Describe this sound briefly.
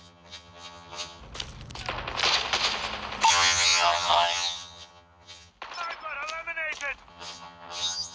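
Bursts of rapid gunfire and sharp shot sounds from a mobile shooter game's soundtrack.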